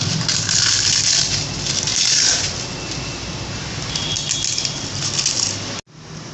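Roasted papads (thin crisp lentil wafers) being crushed by hand into a glass bowl, crackling and snapping in several bursts. The crackling stops suddenly near the end.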